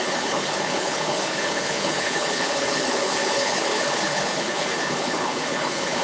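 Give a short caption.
Carpet extraction machine's vacuum running steadily during Rotovac rotary extraction cleaning.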